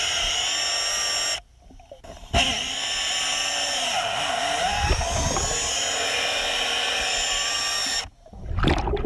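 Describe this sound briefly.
Hydraulic chainsaw running underwater as it cuts through a wooden dock post, a steady high whine.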